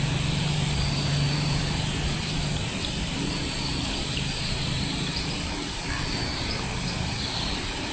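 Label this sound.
rooster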